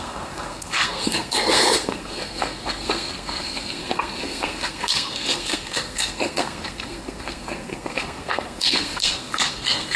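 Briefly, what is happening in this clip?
Close-up eating sounds: birria tacos dipped in consommé and chewed, with scattered clicks and taps from the foam cup and food containers.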